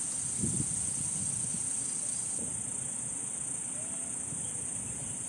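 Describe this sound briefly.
Steady, high-pitched drone of an insect chorus over a low rumble.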